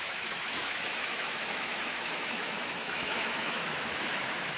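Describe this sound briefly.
Small sea waves washing in over a pebble beach, rising and falling in several surges.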